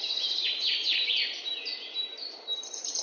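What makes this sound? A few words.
bird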